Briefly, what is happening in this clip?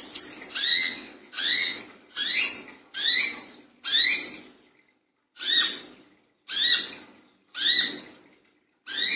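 Male brown-throated sunbird calling over and over.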